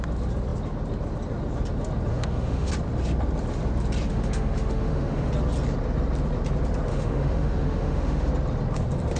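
Charter boat's engines idling, a steady low hum, with wind and sea noise over it.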